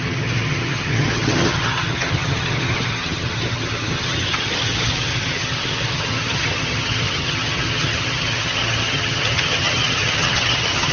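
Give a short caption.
HO-scale model freight train running on its track.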